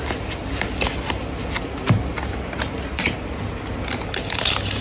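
Yu-Gi-Oh! trading cards being handled and flipped through: scattered soft flicks and clicks of card against card, the loudest cluster near the end.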